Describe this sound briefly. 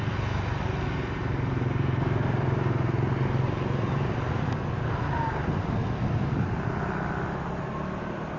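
Single PT6A turboprop engine and propeller of a KAI KT-1 Woongbi trainer aircraft droning as it moves along the runway.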